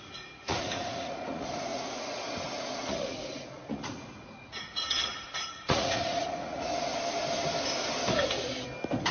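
CNC double-end tube chamfering machine working through its cycles: the heads run with a steady whine for about two and a half seconds, then wind down with a falling tone. Clicks and knocks of the tube handling fill the gaps between. The run comes twice.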